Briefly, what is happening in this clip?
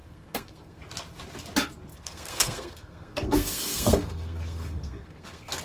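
Toothbrushing and rinsing at a small sink: scattered scrubbing and clicking sounds.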